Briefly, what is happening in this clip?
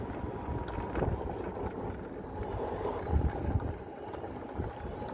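Golf cart driving along.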